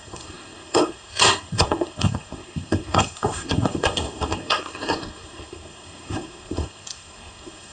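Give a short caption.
Small steel parts of a Hema pencil sharpener's three-jaw chuck clicking and tapping as the cover is handled and pressed onto the spring-loaded carrier plate. Irregular light clicks.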